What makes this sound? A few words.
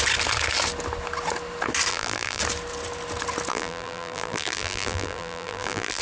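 coins and bag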